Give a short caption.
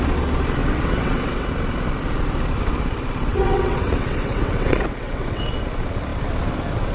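Ride-along sound of a motorcycle moving slowly through town traffic: steady engine and wind noise on the microphone, with vehicle horns honking several times.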